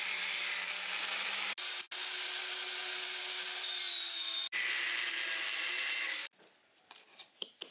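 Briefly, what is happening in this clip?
Angle grinder cutting thin steel sheet: the motor runs with a steady whine in two long cuts, and in shorter broken spurts between them.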